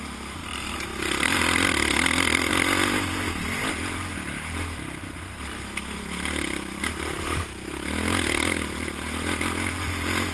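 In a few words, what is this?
ATV engine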